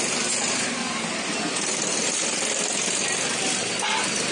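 One heavy chopping blow into a large rohu fish right at the start, then a steady engine-like rumble, with a short sharp clink about four seconds in.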